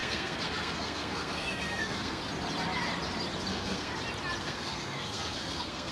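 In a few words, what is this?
cat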